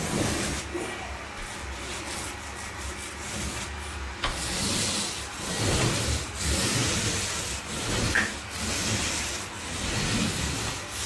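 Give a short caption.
Paint roller on an extension pole rolling undercoat across a plasterboard ceiling: a rubbing swish that swells and eases with the strokes.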